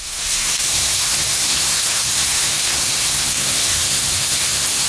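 Thin slices of raw red meat sizzling on a hot nonstick griddle pan: a steady frying hiss with a few small sharp pops.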